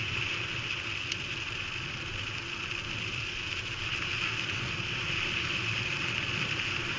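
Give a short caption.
Steady rushing travel noise from a camera moving along a gravel trail, with a constant high-pitched buzz over a low rumble.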